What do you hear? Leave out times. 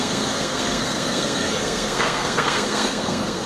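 Steady industrial noise from a gas processing plant: an even, unbroken rushing hiss of machinery and process equipment.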